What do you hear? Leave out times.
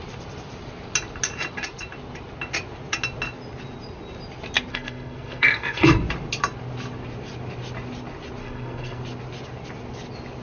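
Scattered metallic clinks and clicks of wheel nuts and tools being handled at a car's steel wheel hub.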